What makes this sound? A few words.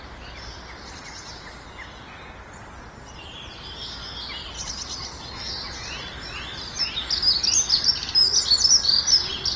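birds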